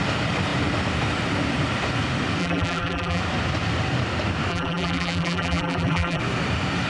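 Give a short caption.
A rake of British Rail Mark 1 passenger coaches rolling past on the track, a steady, loud noise of wheels on rail.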